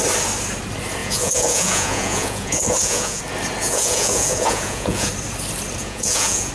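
Hands squeezing and mixing crumbly butter-and-flour dough with beaten egg in a stainless steel bowl: irregular squishing and rubbing strokes about once a second, with fingers brushing the metal bowl.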